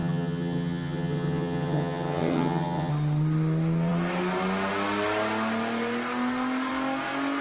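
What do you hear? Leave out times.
2023 Nissan Z's 3.0-litre twin-turbo VR30 V6 running on a chassis dyno.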